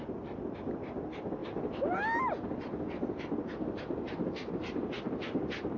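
LMS Princess Royal class Pacific steam locomotive working hard, its exhaust beating rapidly and evenly at about five beats a second. A brief pitched cry rises and falls about one and a half seconds in.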